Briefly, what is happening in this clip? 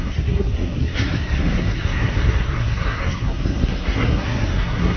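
Wind rushing over the microphone of a mountain bike descending a dirt trail at speed, with the tyres rolling on the dirt.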